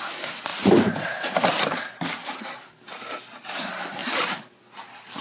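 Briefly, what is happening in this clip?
Rustling and scraping handling noise as a phone is moved around and the popsicle-stick frame is handled.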